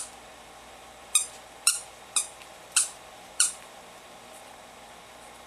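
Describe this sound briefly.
Squeaky plush toy being chewed by a Schipperke puppy: about a dozen short, high squeaks at irregular intervals, some coming in quick pairs.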